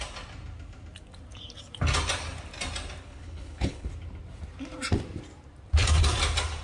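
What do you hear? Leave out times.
A young pet macaque close to the microphone, making soft animal calls amid rough rustling bursts, with a few sharp clicks scattered through.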